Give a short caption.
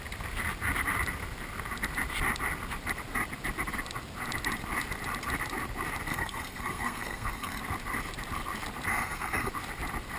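Wind rumbling on a GoPro's microphone, with irregular crunching and rustling from walking over sand and storm debris.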